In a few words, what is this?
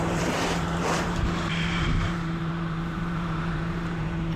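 vacuum truck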